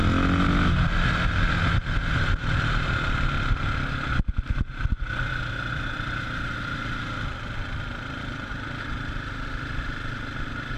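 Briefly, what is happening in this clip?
KTM dirt bike engine running on a road ride.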